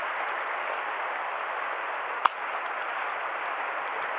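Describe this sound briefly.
Steady rushing of a river stream.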